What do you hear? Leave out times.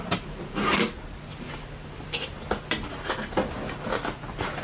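Cardboard packaging being opened and handled: scattered rustles, scrapes and light knocks.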